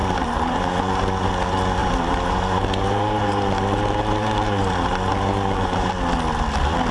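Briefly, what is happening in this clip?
Kawasaki KSR-II's two-stroke single-cylinder engine heard from a bike-mounted camera as it is ridden off-road.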